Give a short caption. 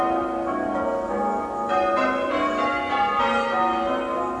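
Church tower bells ringing a peal in change ringing: a continuous, even stream of overlapping bell strikes, the order of the bells shifting from row to row.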